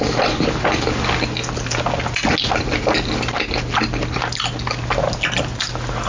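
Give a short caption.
Close-miked eating: continuous wet chewing, biting and crunching of a burger and crispy fried food.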